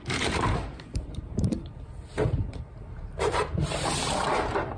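Clear plastic zip bag rustling and crinkling as it is handled, with small plastic LEGO tires clicking against each other. There are short clicks and longer rustles, and the loudest rustle comes near the end.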